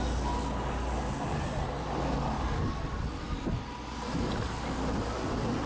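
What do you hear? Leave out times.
Wind rushing over the microphone of a camera on a bicycle moving fast down a city street, a steady roar with a heavy low rumble, with road traffic noise mixed in.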